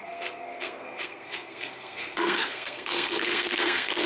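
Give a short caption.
Firecrackers going off inside a burning jack-o'-lantern.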